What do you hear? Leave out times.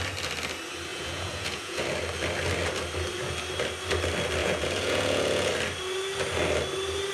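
Handheld electric mixer whipping egg whites in a plastic bowl: a steady motor whine with irregular rattling from the beaters in the bowl.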